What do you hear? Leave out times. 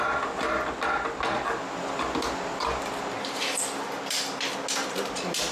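Hammer striking wood framing.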